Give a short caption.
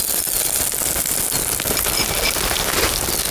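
Birch bark tinder burning with a faint crackle and crinkle, with a few sharper snaps.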